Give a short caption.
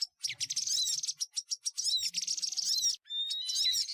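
Bird-lure recording of many small birds chattering at once: noisy tepus babblers mixed with sunbird and grey-headed canary-flycatcher calls. It is a dense run of rapid, high-pitched chirps and trills, repeating on a loop.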